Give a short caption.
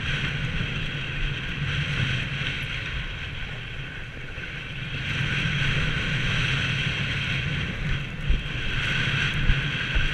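Steady hiss of a ski bike's skis sliding over groomed snow at speed, mixed with wind rushing over the microphone.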